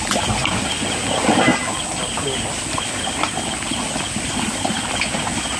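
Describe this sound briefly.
Pond water sloshing and splashing as a man wades with a plastic drum of live catla and tips it to release the fish into the pond.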